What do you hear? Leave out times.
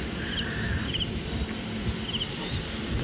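Outdoor ambience.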